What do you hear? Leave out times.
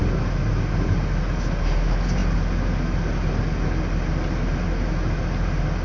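Tractor engine running steadily under load, heard from inside the cab, together with the clatter of a trailed potato harvester at work.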